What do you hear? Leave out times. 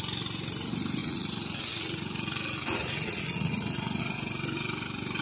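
Small engines of two riding lawn mowers running together as the mowers push against each other in a derby.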